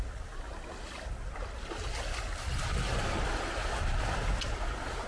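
Small waves washing onto a sandy beach, with wind rumbling on the microphone; the wash of the surf grows louder about halfway through.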